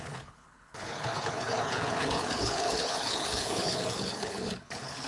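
Model railway locomotive running along the track: the steady whirr of its small electric motor and gears, with wheels rattling on the rails. The sound cuts out for about half a second shortly after the start.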